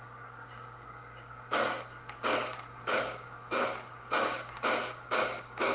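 Soundtraxx heavy steam locomotive sound decoder in a model steam locomotive, over a low steady hum. About one and a half seconds in, the exhaust chuffs begin as the locomotive starts off, slow at first and then quickening.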